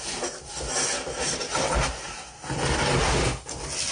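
Cardboard rubbing and scraping in irregular bursts as the flaps of a large shipping carton are pushed open and the inner box inside is gripped and pulled against it.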